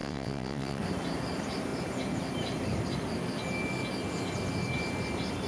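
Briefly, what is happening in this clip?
Outdoor ambience.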